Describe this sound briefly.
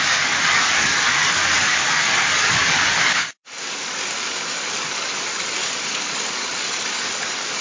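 Steady rush of floodwater pouring down a narrow concrete alley.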